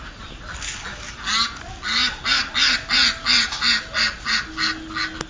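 Domestic fowl calling: a rapid run of about a dozen loud calls, roughly three a second, starting about a second in and stopping shortly before the end. A couple of sharp clicks follow near the end.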